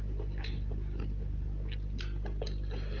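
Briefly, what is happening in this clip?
Close-miked chewing of chicken chow mein: a dense, irregular run of small wet mouth clicks and smacks, over a steady low hum.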